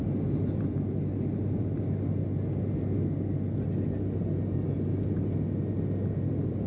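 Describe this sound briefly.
ATR 72-600 turboprop engines and propellers in flight, heard inside the passenger cabin as a steady low drone with a constant deep hum and a rushing noise.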